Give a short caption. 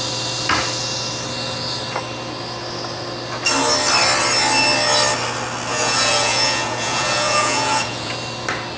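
Table saw ripping thin strips off a board, with the blade guard still in place: two cuts of loud blade-through-wood noise.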